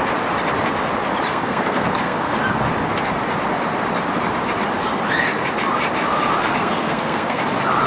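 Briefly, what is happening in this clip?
Soft pastel stick scratching and rubbing across textured paper in steady strokes, with a few short bird calls scattered through it.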